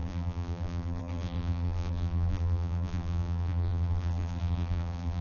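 Footsteps of someone walking along a footpath, about two steps a second, over a steady low rumble. A bird chirps briefly twice, about half a second in and again near the end.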